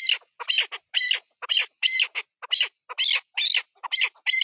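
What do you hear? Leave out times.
Chukar partridge calling.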